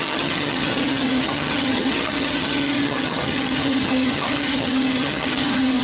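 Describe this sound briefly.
Pescarolo 01's Judd V10 race engine heard onboard. It holds high, steady revs.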